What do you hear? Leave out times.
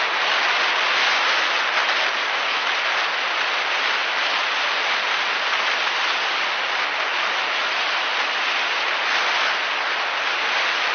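Steady rush of wind and road noise while riding a Yamaha Mio Soul i 125 scooter at speed, with wind buffeting the camera microphone and no clear engine note standing out.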